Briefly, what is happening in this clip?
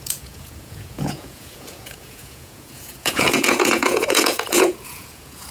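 Small scissors snipping and clicking against plastic lip balm tubes, in scattered sharp clicks.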